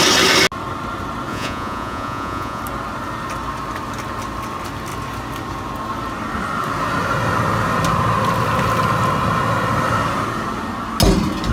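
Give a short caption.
Single-serve bullet-style blender running at full speed, pureeing orange vegetable pieces.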